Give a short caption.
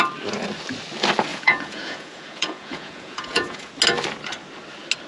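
Hand ratchet and socket undoing the spindle bolts on a Land Cruiser 80 Series front axle: scattered sharp metal clicks and clinks.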